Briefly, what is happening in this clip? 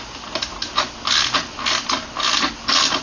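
Hand ratchet bit driver clicking as it winds in a brake caliper mounting bolt. Scattered clicks and handling noises come first.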